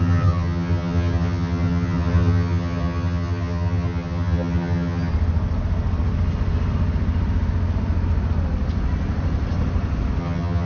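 Steady street-traffic noise: a continuous low rumble of passing vehicles.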